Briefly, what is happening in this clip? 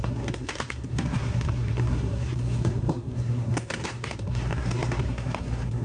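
Blocks of dyed and plain gym chalk crushed and crumbled between the fingers: a steady, dense crunching and gritty crackle of chalk breaking apart into powder.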